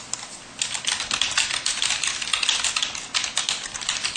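Typing on a computer keyboard: a quick, uneven run of key clicks, several a second, as a line of text is typed.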